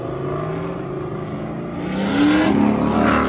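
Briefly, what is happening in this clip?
Ford Mustangs accelerating hard past on the road, engine pitch rising as they pull away.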